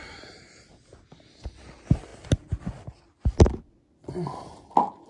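Hard-plastic bicycle tool bottle's screw-on cap being tightened by hand: scattered sharp plastic clicks and knocks with handling noise, the loudest about three and a half seconds in, after a brief hiss near the start.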